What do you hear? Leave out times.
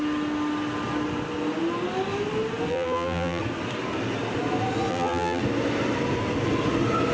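X'trapolis electric suburban train departing the platform. Its traction motors hum steadily.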